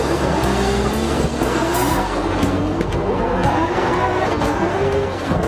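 Drift car engine revving hard and rising and falling in pitch through a tandem drift, heard from inside the cockpit, with tires squealing.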